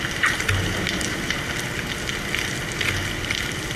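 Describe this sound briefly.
Underwater sound picked up by a GoPro in its waterproof housing on a fishing line: a faint, steady crackle of many tiny clicks.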